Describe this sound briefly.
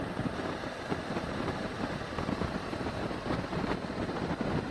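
Wind rushing over a helmet microphone on a moving motorcycle, with road and engine noise underneath.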